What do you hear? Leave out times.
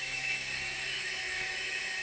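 Mini 3-channel RC helicopter's small electric motors and rotors whining steadily at a high pitch as it hovers, the pitch wavering slightly with throttle.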